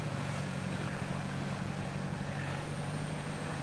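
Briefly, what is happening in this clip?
Nissan Patrol 4x4 engine running at a steady low speed as it crawls through mud.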